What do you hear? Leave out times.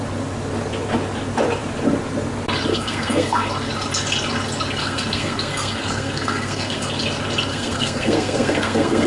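Ninja Coffee Bar coffee maker brewing: a low hum.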